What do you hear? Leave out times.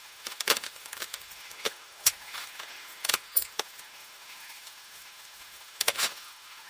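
Metal parts and tools clinking as they are handled: a dozen or so sharp, irregular clicks.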